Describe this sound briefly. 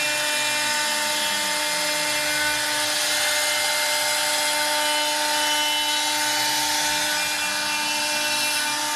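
CNC wood router spindle running with a steady whine while its cutter faces (surfaces) the top of a round wooden log slice, with a steady cutting hiss.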